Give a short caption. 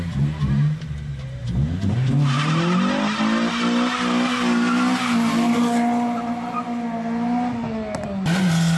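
Car engines revving high with the rear tyres spinning and squealing in burnouts, the revs climbing, holding and dipping.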